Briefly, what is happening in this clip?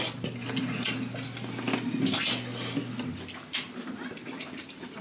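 Close-miked wet eating sounds: a sauce-soaked piece of corn on the cob being bitten and chewed, with several sharp wet smacks and clicks of the mouth.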